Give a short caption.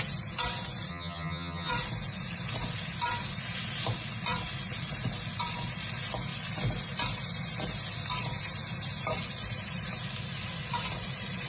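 Chopped onion and ginger sizzling in oil in a steel wok.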